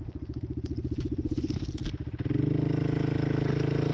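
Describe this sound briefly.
A Yamaha ATV's single-cylinder four-stroke engine running as it rides a rough trail, its pitch rising and falling with the throttle. Several bursts of clattering and scraping knock through it.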